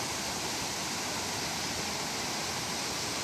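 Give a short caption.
A waterfall and a creek tumbling over boulders in white-water cascades: a steady, unbroken rush of water.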